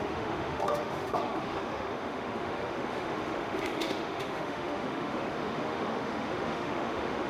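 A plastic cooking-oil bottle being picked up and handled, giving a few light knocks and clicks about half a second in and again around three and a half seconds in, over a steady hiss.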